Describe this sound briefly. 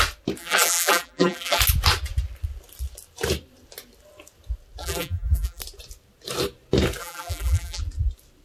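Sequin-filled glitter slime being kneaded and squeezed by hand.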